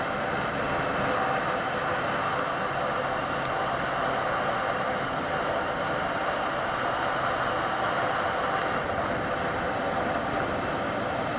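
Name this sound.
motorcycle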